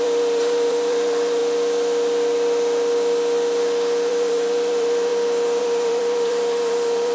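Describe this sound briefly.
CNC router spindle running with a steady hum as it cuts a melamine sheet, with dust extraction drawing through the dust shoe.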